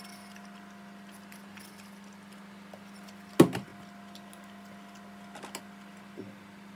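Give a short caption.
Chopsticks and a bowl clicking and knocking while eating.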